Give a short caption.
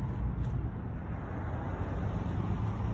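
Steady rumble of road traffic, an even low drone with no distinct events.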